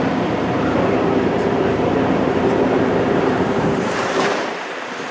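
TTC streetcar running along its street track, heard from inside the car: a steady rumble of wheels on rail with a held motor hum. About four seconds in, the deep rumble drops away and the sound gets quieter.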